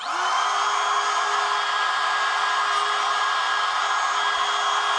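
Compact wood router motor switched on, spinning up within a fraction of a second and then running at a steady high speed with an even whine.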